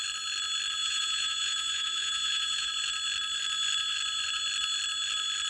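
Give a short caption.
Railway level-crossing warning bell ringing continuously and unchanging, the signal that the crossing is closed for an approaching train.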